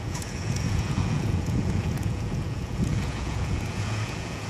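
Two-wheel-drive Jeep Wrangler's engine running under load as its wheels spin in deep snow without getting traction, a steady low rumble with wind noise on the microphone.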